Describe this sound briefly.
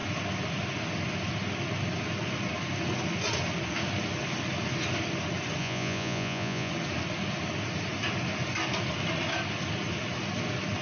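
Spice paste simmering in a wok on the stove: a steady sizzling hiss with a few small pops from the bubbling paste.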